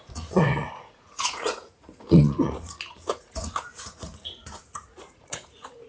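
Close-up eating sounds: wet chewing of rice soaked in water, eaten by hand, and slurps of the rice water drunk straight from a steel plate, with small clicks between. The loudest slurp or gulp comes about two and a half seconds in.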